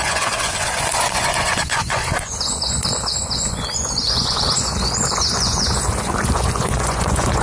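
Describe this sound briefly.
Food sizzling and crackling over a campfire: a steady hiss with scattered pops, under small birds chirping in short repeated phrases. The sound shifts abruptly at cuts.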